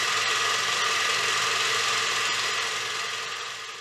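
A steady mechanical drone with a whine in it, fading out near the end.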